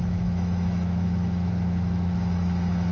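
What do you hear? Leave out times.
Beaver RX 550 ultralight's engine and pusher propeller running loud and steady in cruise flight, one unbroken drone.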